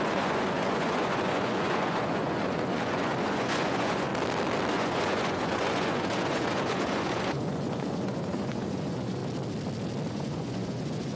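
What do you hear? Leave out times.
Helicopter in flight heard from inside the cabin: a loud, steady rush of engine, rotor and air noise.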